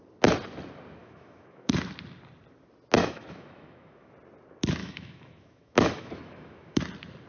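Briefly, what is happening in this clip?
A 500 g, 25-shot firework cake firing its aerial shells.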